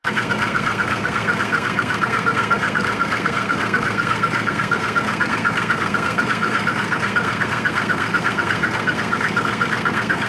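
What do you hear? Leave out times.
Hino Profia dump truck's diesel engine idling through its twin exhaust tips, with a steady, rapid chirping "chun-chun-chun" note from the muffler over the low engine rumble.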